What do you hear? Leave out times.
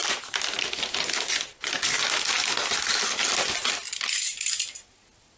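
Box cutter slicing through kraft-paper wrapping and the paper being torn and crumpled.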